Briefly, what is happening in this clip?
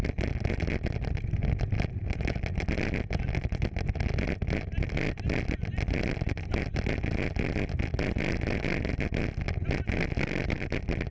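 Steady wind rumble buffeting the microphone, with tyre and trail noise from a bicycle rolling along under way.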